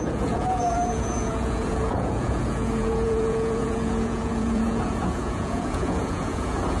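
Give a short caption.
Diesel engines of a Kobelco excavator and a dump truck running in a steady drone.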